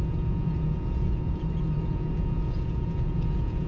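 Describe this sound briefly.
Steady cabin noise of an Airbus A319 jet on the ground after landing, with its engines at idle during taxi: a deep, even rumble with a few steady whining tones above it.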